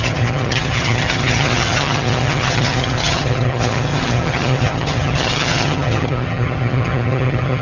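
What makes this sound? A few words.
plastic wrapping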